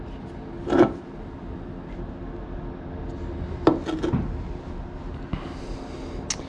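A few light knocks and clunks as an aluminium drink can is handled on a steel workbench, with a brief hiss and a sharp click near the end.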